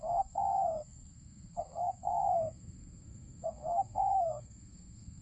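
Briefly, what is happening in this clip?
Spotted dove cooing.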